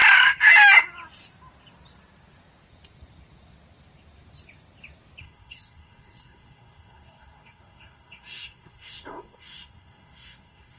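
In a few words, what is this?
rooster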